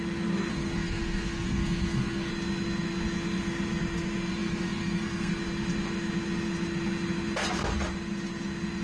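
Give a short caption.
A small electric motor hums steadily.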